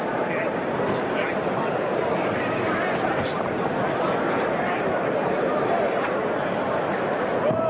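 Boxing arena crowd: a loud, steady din of many voices, with individual shouts rising out of it now and then.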